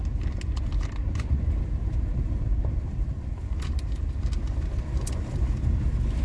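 Car cabin road noise on a gravel road: a steady low rumble of tyres rolling over gravel with the engine pulling in low gear, and scattered clicks of stones striking the car.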